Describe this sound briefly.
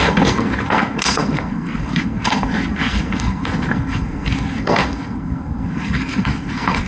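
Split firewood logs knocking and clattering together as they are picked off a pile and gathered into an armful: irregular sharp wooden clacks.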